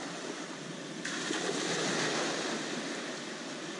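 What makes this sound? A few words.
surf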